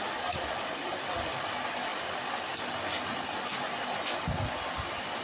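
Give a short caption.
Automatic egg incubator running: a steady whirring hum from its fan and tray-turning machinery.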